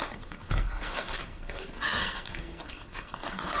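Crinkling and rustling of packaging as a small white cardboard box is handled and opened and a wrapped product is pulled out, with a soft bump about a second in.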